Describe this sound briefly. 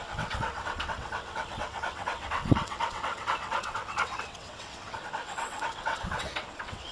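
A Labrador panting steadily.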